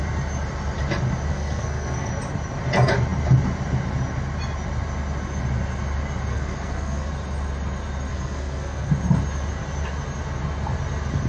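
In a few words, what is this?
excavator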